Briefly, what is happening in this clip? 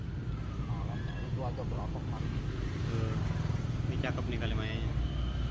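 Steady low rumble of street traffic.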